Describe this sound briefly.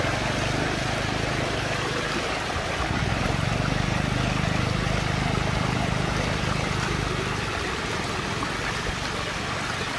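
Steady rushing, swirling water of a whirlpool vortex.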